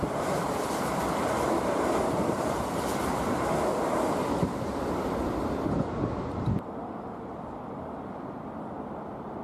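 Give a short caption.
Keikyu electric trains running.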